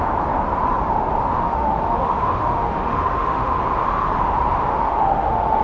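Strong wind blowing through forest trees in a snowstorm: a steady rushing with a hollow tone that wavers slightly up and down, over a low rumble.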